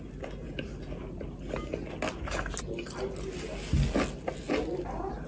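A person eating air-fried chicken in yangnyeom sauce: faint biting and chewing, with two louder sharp bites a little past the middle.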